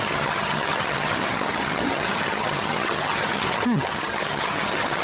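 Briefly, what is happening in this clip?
Steady rush of a flowing trout stream around a wading angler.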